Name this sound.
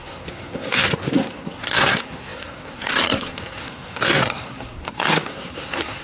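knife cutting fabric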